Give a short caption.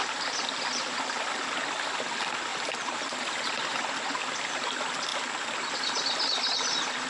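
Steady rushing of a forest stream.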